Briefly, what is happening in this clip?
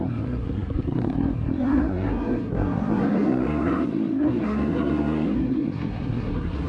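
Enduro dirt bike engine running under constantly changing throttle, its pitch rising and falling again and again, with many short knocks and clatter.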